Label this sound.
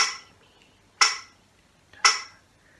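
metronome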